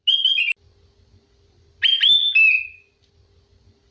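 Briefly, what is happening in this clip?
Sooty-headed bulbul (kutilang) singing.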